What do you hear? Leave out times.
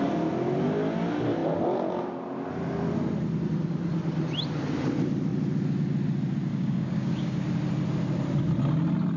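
Audi R8 on a loud aftermarket exhaust, idling steadily and revved several times, each rev sweeping the engine note up and letting it fall back to idle.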